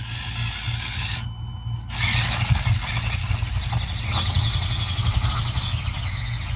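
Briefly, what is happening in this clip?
Axial SCX24 mini rock crawler on its stock gears climbing a wooden angle board: the small electric motor and geared drivetrain whir steadily.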